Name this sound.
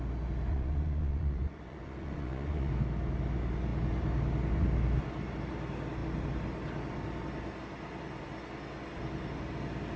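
ferry machinery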